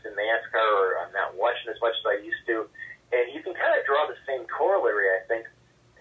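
Only speech: a man talking over a telephone line, his voice thin and cut off in the highs.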